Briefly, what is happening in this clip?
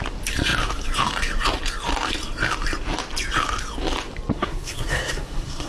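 Close-miked crunching and chewing of crumbly frozen shaved ice coated in passion fruit pulp: a dense, continuous run of crisp crunches with wet mouth sounds.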